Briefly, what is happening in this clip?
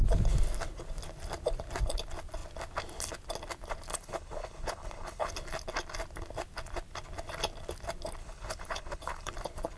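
Close-miked chewing with many small crisp clicks and crunches, from eating a tuna-mayo rice ball wrapped in perilla leaves.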